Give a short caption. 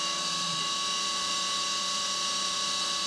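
CNC milling machine cutting a steel-free-hand-unspecified metal part with an end mill under flood coolant: a steady high spindle whine over the hiss and splash of coolant.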